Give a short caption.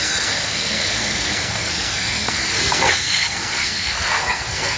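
Pressure washer's high-pressure water jet hissing steadily as it sprays the back of a truck cab and chassis.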